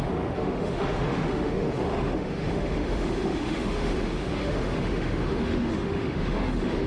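New York City subway train pulling out of the station and running off into the tunnel: a loud, steady rumble of steel wheels with clacking over the rail joints.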